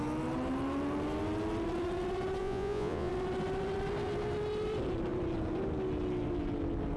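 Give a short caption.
Superbike engine pulling hard at highway speed.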